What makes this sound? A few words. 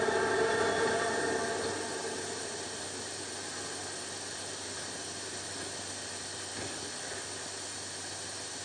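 choir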